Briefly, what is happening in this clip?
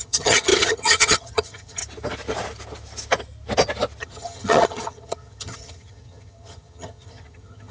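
Irregular metallic knocks, clicks and scrapes of hand tools and steel parts as a truck's transmission cross member and its bolts are fitted.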